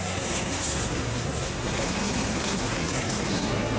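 Bus interior noise: the engine and running gear make a steady low rumble, with rattling from the body.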